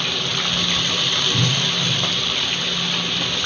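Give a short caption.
Pieces of half-cake dough deep-frying in hot oil, a steady sizzle and bubbling. A low pulsing hum runs underneath.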